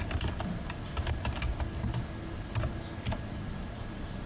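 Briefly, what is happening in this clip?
Computer keyboard typing.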